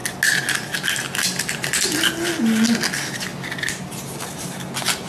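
Small plastic toy capsule and its folded paper sticker sheet being handled, the sheet pulled out and unfolded: soft crisp crinkles and clicks in a quick run for about three seconds, then a couple more near the end.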